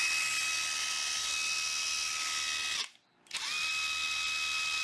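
Panasonic EZ7543 brushless cordless drill-driver free-running with no load: it spins up to a steady high whine, stops after about three seconds, then starts again half a second later and keeps running. It runs smoothly.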